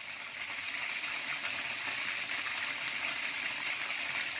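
Boneless fish pieces deep-frying in hot oil in an aluminium karahi: a steady, even sizzle of oil bubbling around the fish.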